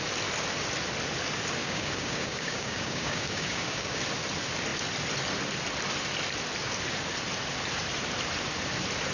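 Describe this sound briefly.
Downpour during a squall-line thunderstorm.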